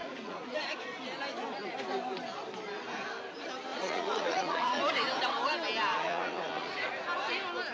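Crowd chatter: many people talking at once, close around, with voices overlapping into a continuous babble.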